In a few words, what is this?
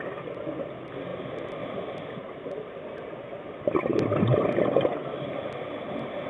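scuba bubbles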